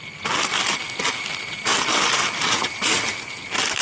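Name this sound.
plastic bag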